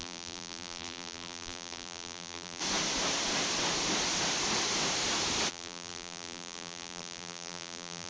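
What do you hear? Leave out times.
Steamboat Natchez's red stern paddlewheel churning the river, a loud, steady rush and splash of water.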